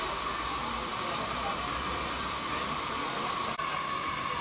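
Steady hiss of steam escaping from a live-steam miniature locomotive, broken only by a brief drop about four seconds in.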